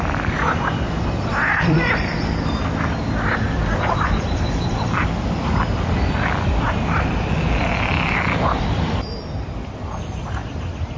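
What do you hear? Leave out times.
Many short croaking animal calls, frog-like, following one another irregularly over a steady low drone.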